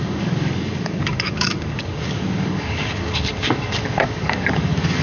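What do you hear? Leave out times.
Car door handle clicking as the door is opened.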